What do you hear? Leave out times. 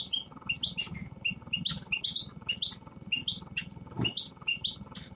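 Small caged finches, European goldfinches among them, chirping: short high calls repeated over and over, several birds at once.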